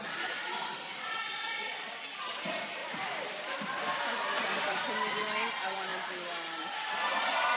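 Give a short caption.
Basketball being dribbled and bounced on a gym floor during live play, with shouting voices from players and spectators echoing in a large gymnasium.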